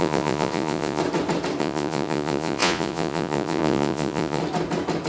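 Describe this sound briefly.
CNY E900 portable computerized embroidery machine stitching a test design, its needle going in a rapid, steady rhythm as the hoop shifts.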